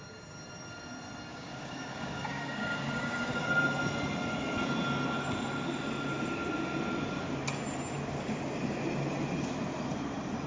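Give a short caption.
Alstom Citadis tram pulling away from a stop.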